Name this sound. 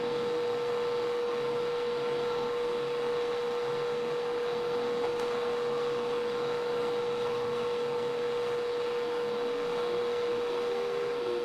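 tone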